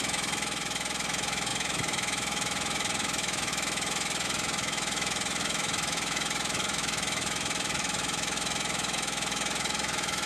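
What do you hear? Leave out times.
Pneumatic crawler drill (MINDRILL CD100) running at work, a loud, steady mix of machine noise and air-driven hammering.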